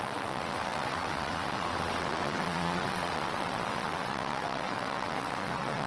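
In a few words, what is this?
road traffic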